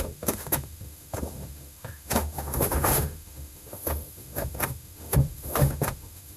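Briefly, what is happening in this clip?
Hummer H3's plastic fan shroud and fan clutch assembly being wiggled out past the radiator: repeated knocks, clunks and scraping.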